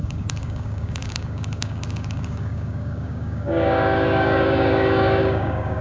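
Diesel freight locomotive rumbling, then sounding its air horn in one blast of about two seconds, a chord of several tones, starting about three and a half seconds in.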